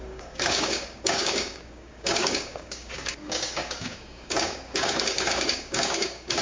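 Industrial sewing machine stitching through clear PVC vinyl, run in about ten short bursts of roughly half a second each, with brief stops in between as the seam is guided along.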